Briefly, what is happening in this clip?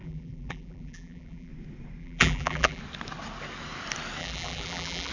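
Stationary Bombardier Flexity Outlook tram with a low steady hum and a few sharp clicks.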